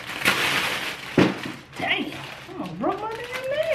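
Clear plastic bag crinkling and rustling as it is pulled and torn open, loudest in the first second and a half. Near the end comes a long rising, drawn-out vocal call.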